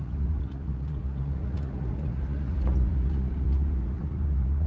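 Low rumble of wind buffeting the microphone, with a few light clicks from a brass hose fitting being twisted onto an AC manifold gauge set's low-pressure quick coupler.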